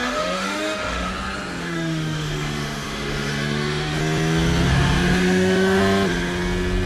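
Honda Formula 1 1.6-litre turbocharged V6 hybrid power unit running at high revs. Its pitch climbs and then drops suddenly, once about half a second in and again near the end.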